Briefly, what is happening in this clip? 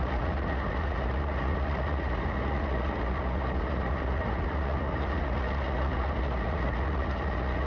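Onboard sound of a small winged dirt-track race car at racing speed: its engine running hard and steady, mixed with rushing wind and low rumble on the car-mounted camera's microphone.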